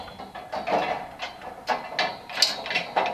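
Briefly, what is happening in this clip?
Steel forklift safety cage being put together: irregular metal clanks, knocks and rattles as the gate and frame parts are handled and pins are fitted. Some clanks ring briefly.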